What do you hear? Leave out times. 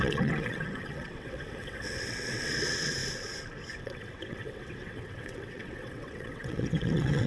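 Scuba diver breathing through a regulator underwater: a short hissing inhale.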